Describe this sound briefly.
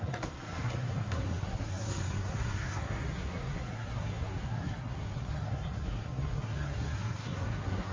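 Street and traffic noise, loud and steady.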